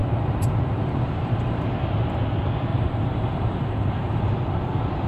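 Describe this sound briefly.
Steady road and engine noise inside a car's cabin at highway speed: a continuous low rumble with tyre hiss.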